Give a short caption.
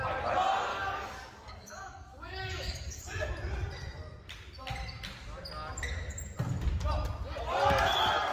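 Volleyball rally in a large echoing gym: repeated sharp slaps of the ball being hit and bouncing on the hardwood court, among players' shouts and calls.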